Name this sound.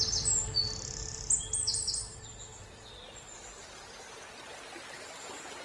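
songbird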